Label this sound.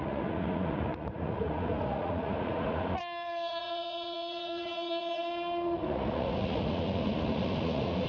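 train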